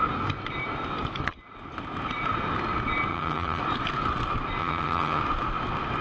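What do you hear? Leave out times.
O scale model train rolling along three-rail track, heard from a camera riding on the train: a steady rolling rumble with a steady whine.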